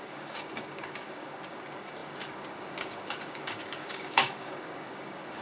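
Scattered light clicks of a computer mouse being clicked, with two sharper, louder clicks a little after four seconds and near the end.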